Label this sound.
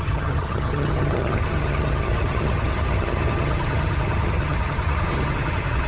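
truck engine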